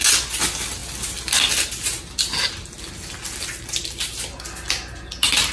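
Plastic toy packaging crinkling and rustling in irregular bursts as it is handled, with small taps.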